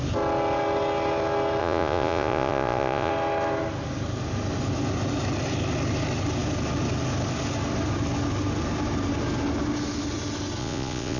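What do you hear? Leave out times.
CSX diesel freight locomotive's multi-chime air horn sounding long, long, short, long, the grade-crossing signal, over the low rumble of the engines. After the last blast the lead locomotives pass close by, with rising engine and wheel noise.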